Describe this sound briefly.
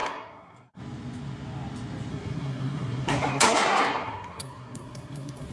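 Pistol gunshots echoing in an indoor shooting range.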